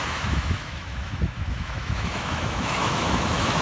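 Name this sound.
ocean waves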